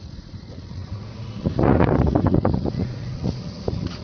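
Wind buffeting the microphone in loud, crackling gusts, heaviest from just under two seconds in, over a steady low drone from the small RC plane's electric motor and propeller overhead.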